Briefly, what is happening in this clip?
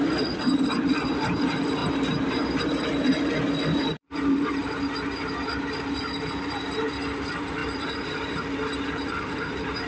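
Tractor-driven groundnut thresher running steadily under load: a constant machine hum with a dense crackling rattle of groundnut plants and pods going through the drum.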